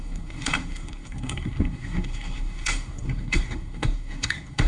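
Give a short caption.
Irregular small clicks and taps of a plug-in circuit board being worked loose by hand and pulled out of its pin-header sockets.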